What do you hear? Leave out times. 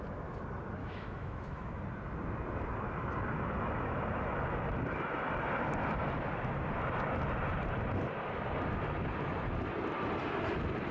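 Boeing 787-8 Dreamliner's two GEnx-1B turbofan engines on approach, landing gear down, passing low overhead.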